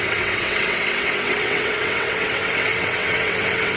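A 1:8 electric RC monster truck's motor and drivetrain spinning the wheels freely in the air on a 4S LiPo at part throttle. It makes a steady whine whose pitch creeps up slightly and then holds.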